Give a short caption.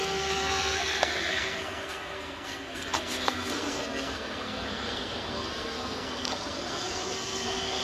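Air raid siren sounding its warning to take shelter.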